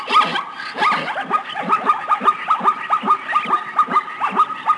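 Plains zebra barking call: a rapid run of short, yelping barks, each falling in pitch, about five a second.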